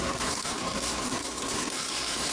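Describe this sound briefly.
A large sheet of hydrographic water-transfer film crinkling and rustling as it is handled by hand: a dense run of crackles that swells and eases in waves.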